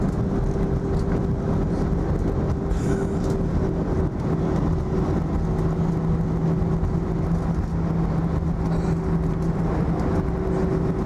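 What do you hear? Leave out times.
Cabin noise inside an Airbus A320-200 on its landing rollout: a loud, steady rush of engines and runway rumble with a constant hum.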